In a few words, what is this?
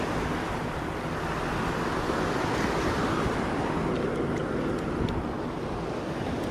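ocean waves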